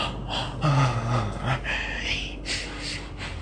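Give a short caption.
A person's breathy, whispered vocal sounds played in reverse.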